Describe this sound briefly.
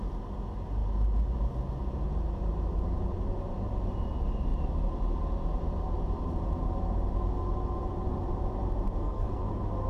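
Car cabin noise picked up by a dashboard camera: a steady low road and engine rumble while driving.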